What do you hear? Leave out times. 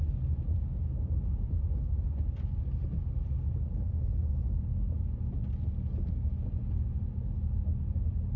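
Car cabin noise while driving on a rain-wet road: a steady low rumble of engine and tyres.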